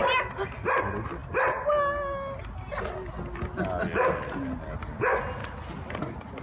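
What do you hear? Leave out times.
A dog barking.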